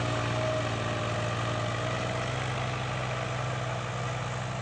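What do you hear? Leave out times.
Diesel engines of a New Holland tractor and a Swaraj 855 tractor pulling disc harrows under load, running loud and steady.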